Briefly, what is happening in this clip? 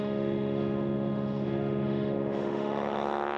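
Boeing Stearman biplane's radial engine and propeller running at display power, the pitch of its engine note slowly rising and falling as the aircraft manoeuvres through its aerobatics.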